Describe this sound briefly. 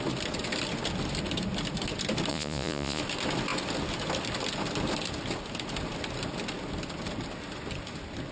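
Heavy rain beating on the roof and windshield of a Honda Odyssey minivan, heard from inside the cabin as a steady dense patter. Scattered sharp hits stand out through it.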